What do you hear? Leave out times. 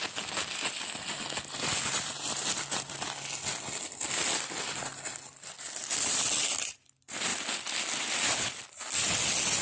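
Tissue paper crinkling and rustling as hands unfold it.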